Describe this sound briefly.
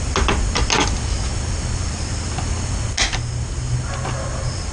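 Metal tin snips cutting hexagon grille mesh.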